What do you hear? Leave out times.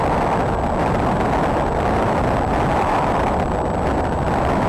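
Wind rushing over the microphone of a small camera strapped to an RC foam plane in flight.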